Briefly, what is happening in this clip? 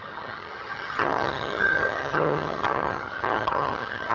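Busy hall sound at a 1/12-scale RC car race: repeated sharp knocks and clatters of cars striking the track barriers, several short high beeps, and indistinct voices echoing in the room.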